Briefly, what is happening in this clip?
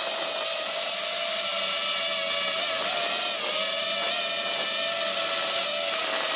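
DJI FPV quadcopter's motors and propellers whining in flight, a steady high-pitched hum whose pitch wavers slightly with the throttle, over a steady hiss of rushing air.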